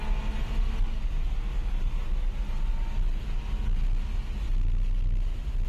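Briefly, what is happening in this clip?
Car engine at speed, heard from inside the cabin over heavy road and wind rumble.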